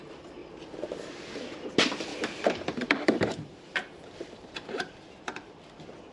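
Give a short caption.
Handling noises as a garden hose is pulled along and its fitting brought to a pressure washer: scattered knocks and clicks.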